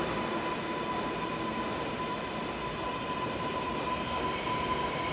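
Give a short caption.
An R142A subway train accelerating out of a station.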